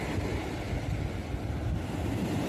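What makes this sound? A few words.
ocean waves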